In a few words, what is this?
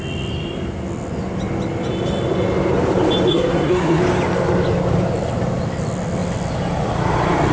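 vehicle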